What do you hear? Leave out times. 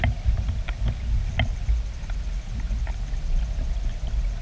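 Low, steady rumble of river water flowing past an underwater camera housing, heard muffled from beneath the surface.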